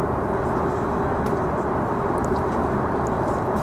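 Airbus A330-900neo cabin noise in cruise: a steady rush of air with a faint constant hum, and a few faint light clicks.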